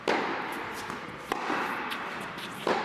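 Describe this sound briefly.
Tennis rally.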